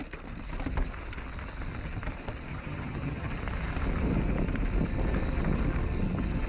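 Mountain bike rolling fast down a rocky dirt trail: tyres running over dirt and stone, with scattered knocks and rattles from the bike over bumps. Heavy wind rumble on the microphone.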